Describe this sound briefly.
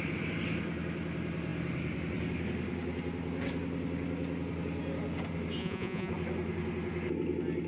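Off-road 4x4's engine running steadily.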